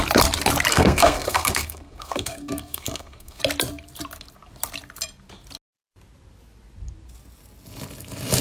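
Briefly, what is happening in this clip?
Clear, watery slime squished and pressed by hand in a bowl, wet squelching and popping.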